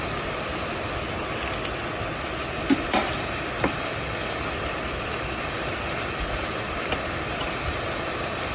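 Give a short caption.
Pot of broth with dough dumplings boiling on the stove.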